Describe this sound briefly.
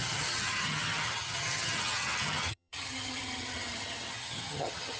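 A small engine running, its pitch rising and falling as the speed changes, in three stretches broken by sudden cuts.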